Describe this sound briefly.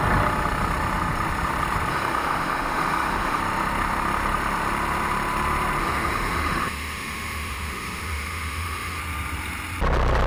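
Go-kart engines running, their pitch slowly rising and falling.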